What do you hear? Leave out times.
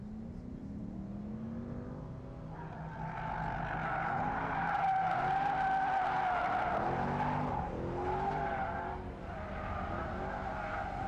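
Car tyres squealing through hard cornering, over the engine revving up and down as it is driven at the limit.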